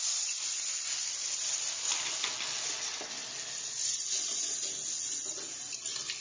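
Water poured from a plastic bottle into a hot kadai of fried spice paste, hissing and sizzling as it hits the hot oil. A metal spatula scrapes and stirs the pan a few times from about two seconds in.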